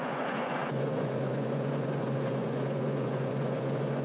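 Rostselmash Acros 595 Plus combine harvester running close by: its engine sets in with a loud, steady, low drone about a second in and holds level.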